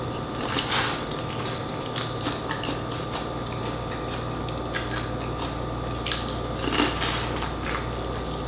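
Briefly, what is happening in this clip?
Close-up eating sounds: biting and chewing soft, sauce-coated seafood-boil food, including corn, with wet mouth clicks and squishes. A few clicks are louder, spread through. A steady low hum runs underneath.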